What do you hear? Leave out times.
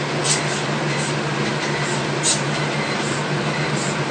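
Small electric motors of a homemade robot car with a servo-swept ultrasonic ping sensor.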